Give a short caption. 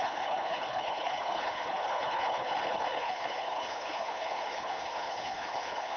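Small metal lathe running steadily as it turns an aluminium part, its motor and drive giving an even whir.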